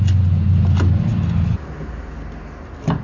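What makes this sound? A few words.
hand tool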